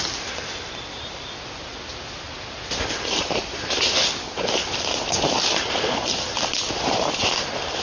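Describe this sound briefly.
Footsteps pushing through dense ferns and brush, leaves and branches swishing against clothing and the camera, with many small twig cracks.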